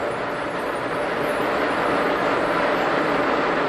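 Steady rushing hiss from a Falcon Heavy on the launch pad venting liquid-oxygen boil-off during the final countdown.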